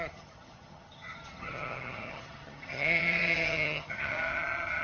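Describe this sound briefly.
Sheep bleating over and over.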